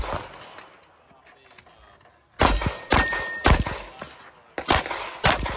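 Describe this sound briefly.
About eleven 9mm pistol shots fired in quick pairs and short strings.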